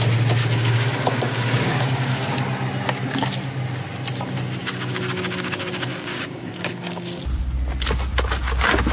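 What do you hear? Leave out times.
Bristle wheel brush scrubbing a soapy alloy car wheel, a continuous wet rubbing and scraping.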